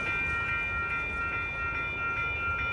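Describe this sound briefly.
Bilevel passenger train cars rolling past close by.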